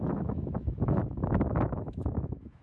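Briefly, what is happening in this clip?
Strong wind buffeting the microphone, loud and in irregular gusts.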